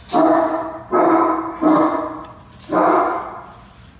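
A dog barking four times, each bark sharp at the start and fading, with uneven gaps between them.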